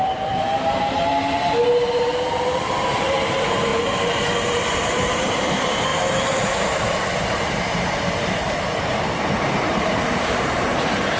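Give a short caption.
Southeastern electric multiple unit running out along the platform.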